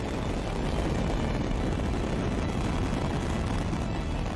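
Long March 5B rocket's engines running at full thrust during the climb after liftoff: a loud, continuous, dense rumble, heaviest in the low end.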